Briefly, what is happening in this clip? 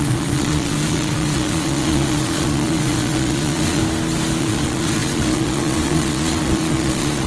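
Speedboat engine running at a steady high speed, with a constant rush of water and wind along the hull.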